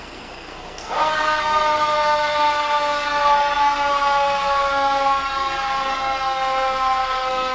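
Fire truck siren switched on about half a second in: it sweeps up quickly to a loud, high tone, then holds, slowly falling in pitch.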